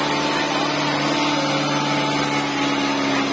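Kubota tractor's diesel engine running hard and steady while hauling a loaded trolley through soft field soil in a pulling contest.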